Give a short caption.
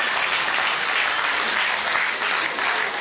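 Audience applauding, a dense continuous clapping that holds steady throughout.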